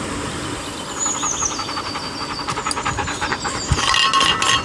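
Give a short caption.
A dog panting.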